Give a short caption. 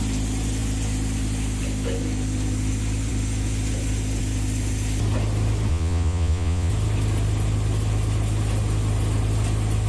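Tractor-driven Royal multicrop thresher running steadily at work. The engine's low drone blends with the noise of the thresher's drum and belts, and the hum shifts abruptly a few times.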